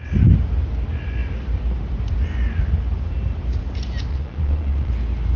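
A crow cawing twice, harsh calls about a second apart, over a steady low rumble. A low thump comes right at the start and is the loudest sound.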